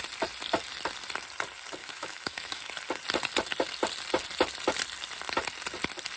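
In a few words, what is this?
frying bacon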